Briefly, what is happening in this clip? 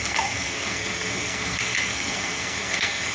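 Eggs being cracked by hand over a plate of milk: a handful of short, sharp taps and clicks of eggshell against the plate.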